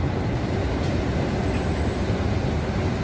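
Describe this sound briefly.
Steady low mechanical rumble of a railway station.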